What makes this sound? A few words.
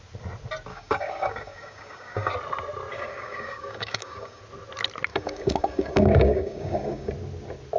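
water splashing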